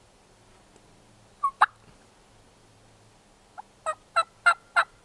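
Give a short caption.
Turkey yelping.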